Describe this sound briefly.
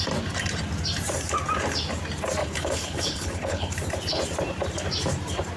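Soft, irregular crackles and clicks of electrical tape being unrolled and wrapped around spliced motor wires, with the wires rustling, over a faint low hum.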